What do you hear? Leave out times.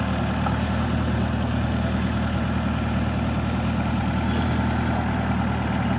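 Backhoe loader's diesel engine running steadily while it works the digging arm.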